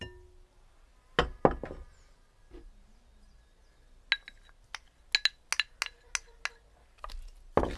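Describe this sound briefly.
Dishes and a wooden spoon clinking and knocking while fish is seasoned in a glass mixing bowl.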